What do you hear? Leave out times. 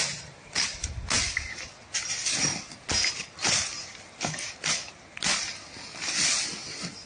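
Machete cutting through dry bracken fern and brush.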